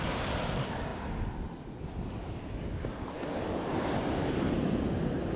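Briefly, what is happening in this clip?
Ocean surf breaking and washing over the shallows, with wind buffeting the microphone.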